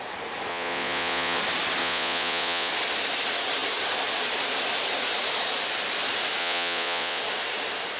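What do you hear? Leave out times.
EP07 electric locomotive and its train of passenger coaches passing.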